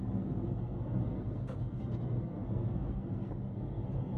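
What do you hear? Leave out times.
Steady engine and road noise heard from inside a moving car.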